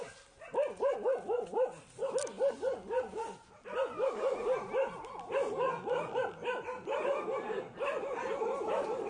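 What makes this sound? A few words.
dog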